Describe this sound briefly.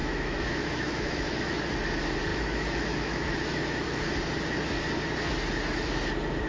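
Self-serve car wash high-pressure wand spraying water onto a semi truck's frame and chassis.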